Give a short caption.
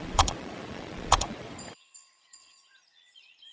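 Loud, even rushing noise of wind and sea on the microphone, with two sharp clicks.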